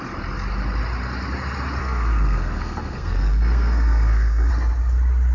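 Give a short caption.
Kobelco crawler excavator's diesel engine running while the bucket dumps sand into a tipper truck.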